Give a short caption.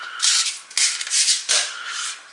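Hands rubbing and handling a large cloth gaming mouse pad, making rustling swipes broken by several sharp snaps and taps.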